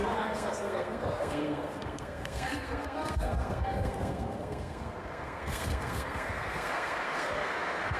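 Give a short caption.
A group of people applauding, with voices among them.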